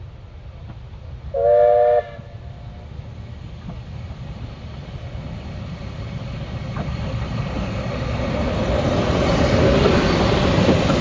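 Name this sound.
steam train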